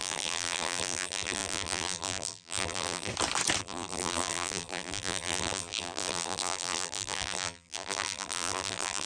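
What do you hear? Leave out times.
Clear plastic seal bag around a graphics card crinkling and crackling as it is pulled and peeled off by hand, almost without let-up, with a few brief pauses.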